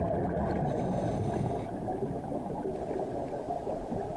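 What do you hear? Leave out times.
Scuba diver breathing through a regulator underwater, heard through the camera housing.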